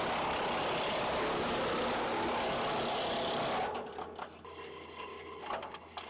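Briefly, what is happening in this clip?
A Woodland Mills WC68 6-inch PTO wood chipper, driven by a tractor, chewing through a small, dry, somewhat rotten ash branch.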